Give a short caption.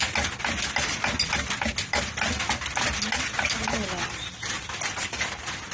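Wooden pestle pounding papaya salad in an earthenware mortar.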